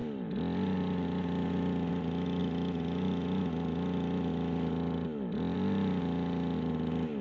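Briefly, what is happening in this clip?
Craftsman two-stroke chainsaw cutting into a large white pine log, its engine note dipping and recovering over and over as the chain works through the wood.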